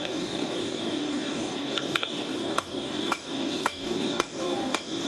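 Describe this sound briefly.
Hand hammer blows on red-hot rasp steel on an anvil, forging it into a blade.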